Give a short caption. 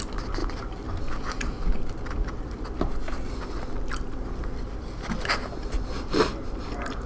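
Close-miked biting, crunching and chewing of a crispy taco shell, in irregular crackles throughout.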